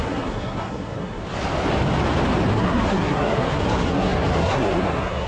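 Black Sea surf breaking and washing up a pebble beach, one wave swelling about a second in and easing off near the end, with wind on the microphone.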